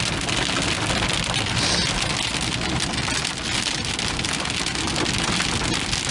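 Rain pelting a moving car's roof and windows: a dense patter of sharp drop hits over the steady low rumble of the car on the road.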